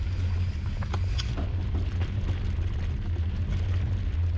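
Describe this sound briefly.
Heavy wind rumble on the microphone of a camera on a mountain bike riding down a rocky dirt trail, with a few sharp knocks and rattles from the bike over rocks.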